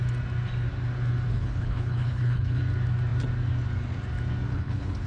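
Steady low motor hum, with faint scraping and a light tick from a fillet knife working along a fluke's backbone.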